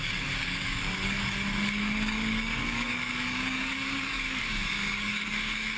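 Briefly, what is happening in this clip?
Honda Civic EG9 SiR's 1.6-litre engine under hard acceleration on track.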